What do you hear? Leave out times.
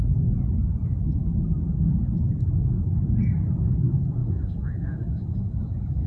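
Steady low outdoor rumble with faint snatches of distant voices now and then.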